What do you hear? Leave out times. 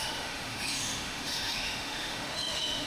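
Many tropical birds calling at once in a large indoor aviary: a dense, continuous chorus of overlapping squawks and chirps.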